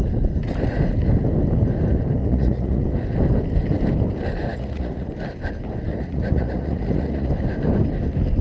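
Wind buffeting a helmet camera's microphone on a fast downhill mountain-bike descent, a loud steady rumble, with the knocks and rattles of the bike running over a rough dirt trail.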